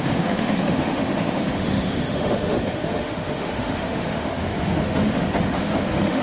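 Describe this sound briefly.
CN freight train's tank cars and flatcars rolling past on a curve: a steady loud rumble and clatter of steel wheels on rail, with faint wheel squeal from the curve at times.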